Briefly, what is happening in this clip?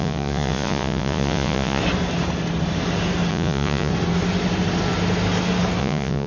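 Camera handling noise and scattered clicks.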